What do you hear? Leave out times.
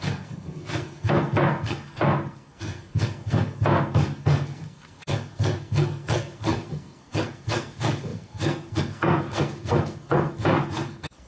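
Repeated chopping with a blade on a wooden block, in long runs of quick strokes with short pauses between the runs.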